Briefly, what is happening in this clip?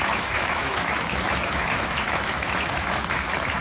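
Audience applauding: a steady, dense clatter of many hands clapping.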